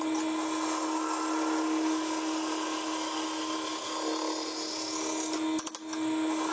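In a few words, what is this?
wood lathe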